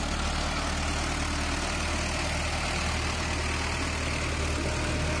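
Diesel tractor engine running steadily at low speed, an even low drone with no change in pitch.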